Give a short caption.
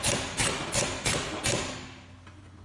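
The pneumatic automatic presser-foot lifter of a double-needle walking-foot sewing machine: its air cylinders actuating repeatedly, snapping the presser feet up and down.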